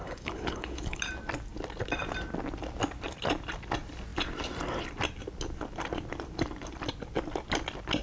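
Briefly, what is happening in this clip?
Close-miked eating: a person biting and chewing food, a run of many irregular sharp clicks and smacks.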